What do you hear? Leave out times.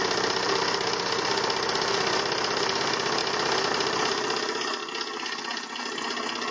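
Household electric sewing machine running steadily as it stitches a seam along the fabric edge.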